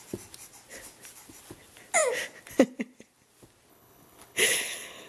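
A baby's breathy vocal sounds while kicking. A short squeal falls in pitch about two seconds in, a sharp click follows, and a breathy huff comes about four and a half seconds in.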